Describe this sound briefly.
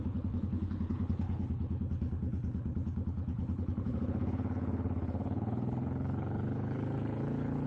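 Motorcycle engine running under way at highway speed, heard from the rider's seat. Its pitch climbs as the bike accelerates and drops back at each brief easing of the throttle or gear change.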